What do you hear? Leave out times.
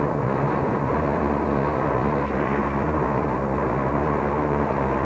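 Steady jet airliner cabin noise in cruise flight, an even rushing hum with faint voices now and then.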